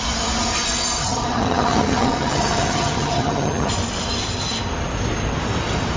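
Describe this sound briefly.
BNSF diesel-hauled double-stack freight train approaching and passing on a curve. The locomotives' engines get louder as they draw near.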